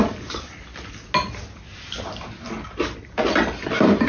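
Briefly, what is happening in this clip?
Spoons and chopsticks clinking and scraping against ceramic bowls and a frying pan during a meal, with a few sharper knocks spread through.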